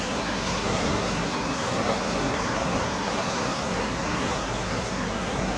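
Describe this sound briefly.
Ocean surf breaking and rushing in a steady roar, with wind rumbling on the microphone.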